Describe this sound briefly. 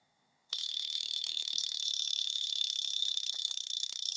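Vulcain Cricket calibre 120 wrist alarm watch ringing.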